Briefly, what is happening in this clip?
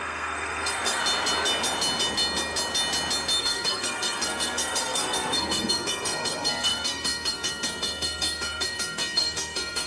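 Freight train with diesel locomotives approaching: engines running and wheels rumbling on the rails.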